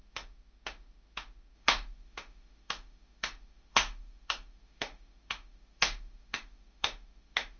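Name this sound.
hand slaps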